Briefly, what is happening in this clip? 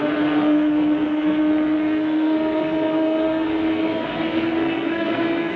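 Tobu 5050 series electric train's nose-suspended traction motors and gears whining, the whine rising steadily in pitch as the train gathers speed under resistance control.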